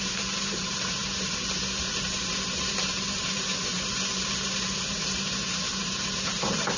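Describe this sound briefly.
Steady hiss with a low hum.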